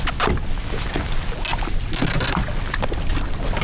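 Wind on the microphone and small waves lapping against a bass boat's hull, a steady low rumble broken by a few light knocks and splashes.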